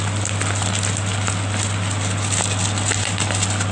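Light scattered crackles and clicks of a cardboard box and plastic bubble wrap being handled, over a steady low hum.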